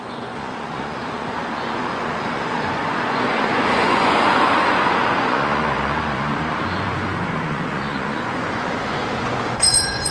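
Street traffic: a car passing close by, its tyre and engine noise swelling and then fading, with a low rumble behind. Near the end comes a brief high ringing as a glass shop door opens.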